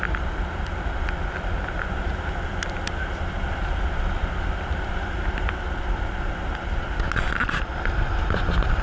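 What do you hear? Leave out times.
Steady road noise from a moving car, with scattered clicks and knocks.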